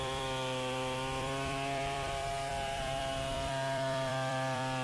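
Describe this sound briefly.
Tecomec 070 two-stroke chainsaw running steadily under load while ripping lengthwise along a mahogany log in a freehand milling cut. Its engine pitch sags and recovers slightly a few times as the chain bites.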